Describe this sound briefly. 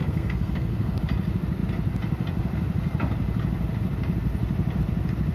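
Hitachi EX130 amphibious excavator's diesel engine running steadily as the machine crawls off a low-loader trailer on its pontoon tracks, with several metallic clanks.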